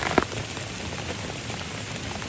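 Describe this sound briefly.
Heavy rain falling steadily.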